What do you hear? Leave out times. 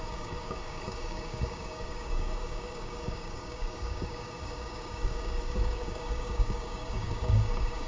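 Engines of several cruise ships and their tenders heard underwater: a steady, loud drone of many held tones. Now and then a low thump.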